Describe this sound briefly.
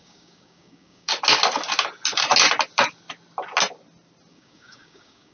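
Objects being handled and set down on a workbench.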